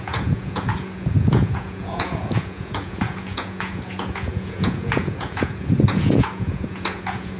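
Table tennis rally: the ball clicking sharply off the paddles and the table in a quick, irregular series of hits and bounces.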